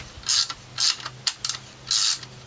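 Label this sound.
ratchet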